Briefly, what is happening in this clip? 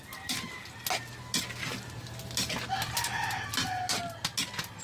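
A metal spatula stirring chunks of pork in an aluminium wok, scraping and clinking against the pan in a run of irregular sharp knocks.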